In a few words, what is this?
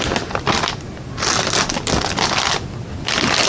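plastic bag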